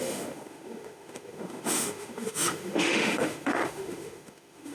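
Hands handling a smartphone's cardboard box packaging: rustling and sliding as the inner tray and the phone case are lifted out, with a few louder scrapes about three seconds in.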